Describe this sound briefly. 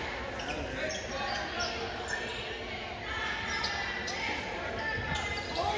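Basketball being dribbled on a hardwood gym floor, each bounce echoing in the large hall.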